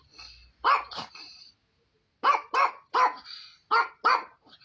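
Tan dog barking repeatedly from inside its cage: about eight short barks in two runs, broken by a brief pause about one and a half seconds in.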